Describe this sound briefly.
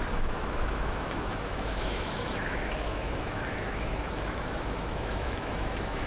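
Takoyaki batter sizzling steadily in the Teflon moulds of a Maksindo MKS-711B gas takoyaki machine while the balls are turned with bamboo skewers.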